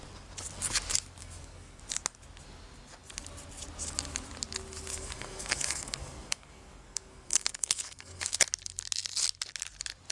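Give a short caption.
Foil wrapper of a trading-card pack crinkling and tearing as it is opened and handled by hand, a long irregular run of sharp crackles.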